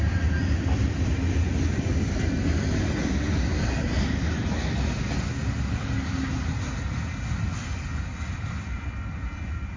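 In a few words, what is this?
freight train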